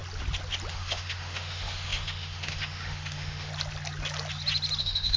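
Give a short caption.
Small waves lapping and trickling against a limestone shoreline over a low steady hum.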